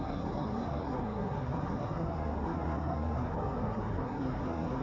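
Night insects chirping in faint, steady high-pitched bands over a steady low background hum.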